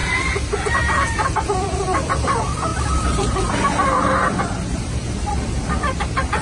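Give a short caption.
Gamefowl chickens clucking.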